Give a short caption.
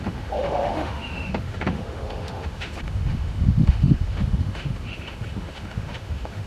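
Ducklings peeping now and then, short high chirps, over a steady low rumble, with a few knocks from the fish being handled.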